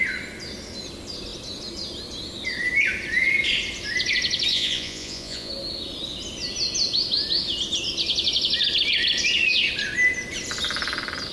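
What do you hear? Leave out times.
A songbird singing in several long trilling phrases with pauses between them, over faint outdoor background noise.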